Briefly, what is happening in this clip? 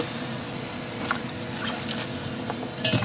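Broccoli florets being tipped from a glass bowl into a steel pot of hot salted water for blanching: soft splashes and light knocks.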